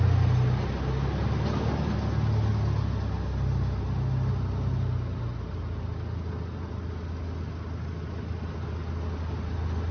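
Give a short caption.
Miniature park train locomotive's engine running as the train rolls along.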